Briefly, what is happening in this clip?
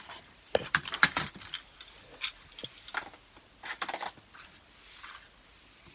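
Scattered light clicks, taps and rustles of craft supplies being handled on a desk as a clear plastic box of paper stickers is put away.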